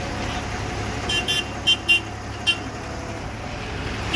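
Vehicle horns giving several short toots: a quick run of about five beeps between one and a half and three seconds in, and another near the end. Under them runs the steady low rumble of engines in slow, crawling traffic.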